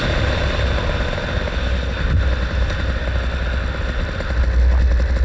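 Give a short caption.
Paramotor engine and propeller running in flight, with wind buffeting the microphone.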